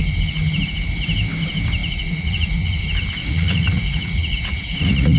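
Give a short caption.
Insect chorus chirring steadily in several high, even bands, one with a fast, regular pulse. Under it runs a low rumble, with a few faint clicks.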